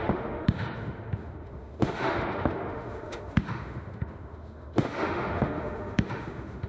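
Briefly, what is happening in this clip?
Havana Nights aerial firework cake firing shot after shot.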